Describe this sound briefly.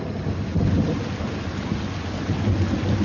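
A rainforest downpour: steady rain pouring down.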